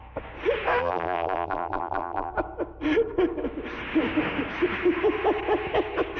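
High-pitched laughter in a quick run of repeated short 'ha-ha' pulses, starting about half a second in, breaking off briefly near the middle and then going on.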